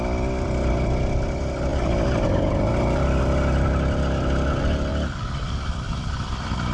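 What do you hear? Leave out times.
Small petrol engine of a motorized bicycle running under way, its pitch rising and falling again and again as the throttle is opened and eased off, with a few short drops in revs.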